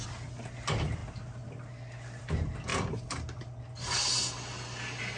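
Pliers clinking and scraping on a brass garden-hose fitting as it is tightened onto a metal Y splitter on a water valve: several sharp knocks, a second or so apart, then a short hiss about three and a half seconds in, over a steady low hum.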